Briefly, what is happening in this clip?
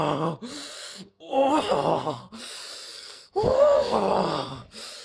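A human voice groaning and moaning in about four drawn-out cries that waver and bend in pitch, separated by short gasping breaths.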